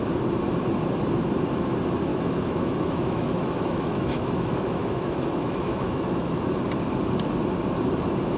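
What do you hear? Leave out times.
BMW E36 328i's M52 straight-six cruising steadily at about 2,000 rpm in fifth gear, heard from inside the cabin as an even engine drone mixed with road noise.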